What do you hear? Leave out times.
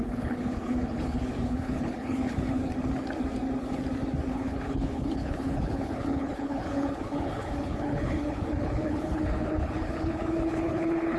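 Electric hub motor of a RadPower RadRover 6 Plus fat-tyre e-bike whining under power on pavement, a stack of tones that climbs slowly in pitch.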